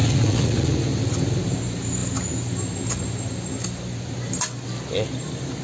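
A steady low engine hum, loudest at the start and fading away, with a single sharp tap about four and a half seconds in.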